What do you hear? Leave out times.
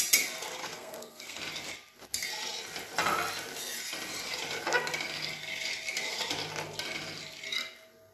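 Steel spatula stirring and scraping sugar water in an aluminium kadai over the hiss of the heating liquid, dissolving the sugar so it does not stick. The sound drops out briefly a few times.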